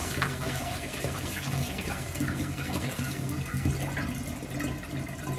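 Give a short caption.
Cooled mugwort and lemon brew trickling steadily from a saucepan through a mesh strainer and funnel into a glass demijohn.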